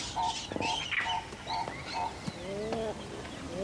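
Wild birds calling: short high chirps and falling notes, then two low rising-and-falling calls, the second near the end.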